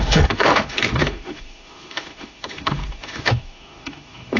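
Clicks and rustles of plastic dash trim and wiring being handled. A busy cluster comes in the first second or so, then single clicks follow every half second or so.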